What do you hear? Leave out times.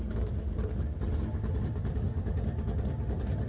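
A motor vehicle's engine running under way, with steady engine and road noise.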